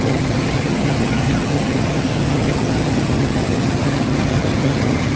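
Steady rush of running, splashing water, with a constant low hum underneath.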